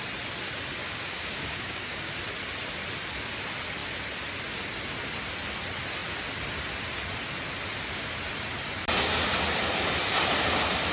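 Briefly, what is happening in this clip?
Steady rushing of falling water from a rainforest waterfall in monsoon flow.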